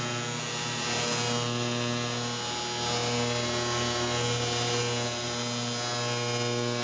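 Benchtop ultrasonic cleaner switching on and running with nitro RC engine parts in soapy water: a loud, steady electric buzz with a hiss over it, swelling slightly in loudness a couple of times as the parts are cleaned.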